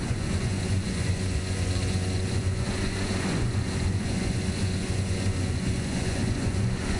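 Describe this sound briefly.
Small propeller motor of a radio-controlled model aircraft running steadily at cruising throttle, heard up close from the onboard camera, with a constant hum and rushing air.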